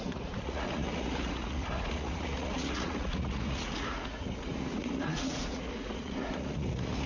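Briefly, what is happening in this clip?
Wind buffeting the camera microphone while a mountain bike is ridden along a wet trail, with tyre and trail noise and a few scattered knocks from the bike.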